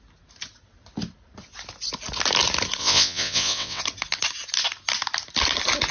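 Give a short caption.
Kayou Naruto trading card booster pack being torn open.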